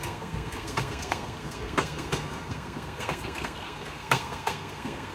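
Passenger train rolling slowly over jointed track: a steady rumble with sharp clicks of the car wheels striking rail joints every second or so, several in close pairs.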